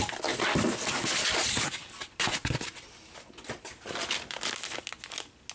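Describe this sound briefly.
Packaging being handled: a cardboard box opened and packing wrap rustling and crinkling in irregular bursts, with scattered clicks of plastic mounting parts, as a camera wall-mount bracket is unpacked.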